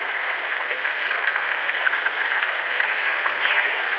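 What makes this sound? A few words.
river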